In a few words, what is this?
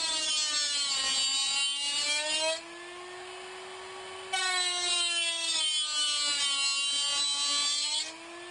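rotary tool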